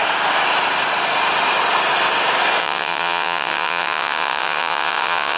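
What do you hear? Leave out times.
Airbus A310-300's twin turbofan engines at takeoff thrust during the takeoff roll: a steady, even jet rush with a faint thin whine, holding at one level throughout.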